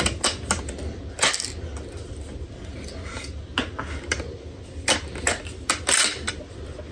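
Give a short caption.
Bolt action of a Lithgow Model 1A single-shot .22 rifle being worked by hand, with the trigger pulled: a dozen or more sharp metal clicks and clacks at an irregular pace.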